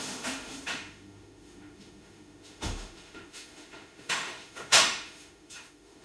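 A refrigerator's bottom freezer drawer slides out and is pushed shut with a low thud about two and a half seconds in. Then come two sharp, louder handling noises at the kitchen counter, the second the loudest.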